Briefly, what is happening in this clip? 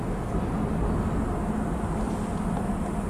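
Steady low rumble of traffic on the highway bridge overhead.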